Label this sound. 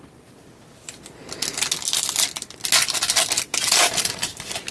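card pack wrapper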